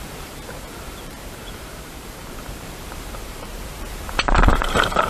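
Handling of a big channel catfish in a kayak: a short, loud burst of knocks and clatter about four and a half seconds in, as the fish is gripped by the jaw on a hanging scale, over a faint steady outdoor hiss.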